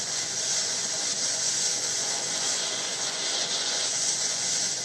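Steady, loud rushing noise of a boat under way: wind and churning wake water, with an engine running beneath.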